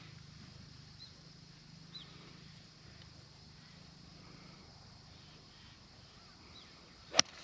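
Golf club striking a ball off the fairway: one sharp crack near the end, the loudest thing heard. Before it, only a low steady hum with a few faint bird chirps.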